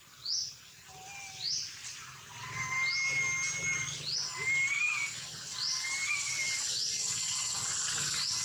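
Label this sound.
bird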